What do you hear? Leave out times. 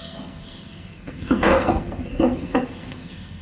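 Cast-iron hand-cranked meat grinder being taken apart: after the last of the cranking dies away, the metal retaining ring, perforated plate and cutter blade clink and scrape against the body in short bursts as they are unscrewed and pulled off.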